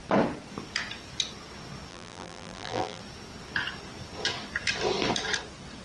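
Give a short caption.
Hand-operated staple gun being handled and turned over: scattered faint clicks and knocks.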